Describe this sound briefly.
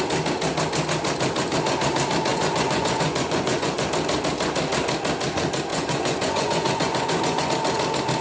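CNY computerized embroidery machine stitching a design, its needle running in a fast, even clatter as the hoop moves the fabric.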